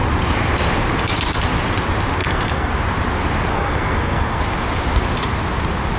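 Scattered sharp clicks of airsoft gunfire, with a quick burst of four or five about a second in and a few single shots after, over a steady low background rumble.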